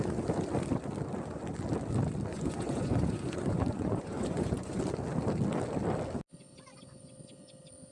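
Wind rushing over the microphone of a motor scooter riding down a rain-wet road, mixed with the scooter's running. It cuts off abruptly about six and a half seconds in, giving way to a much quieter steady hum from a nebulizer compressor.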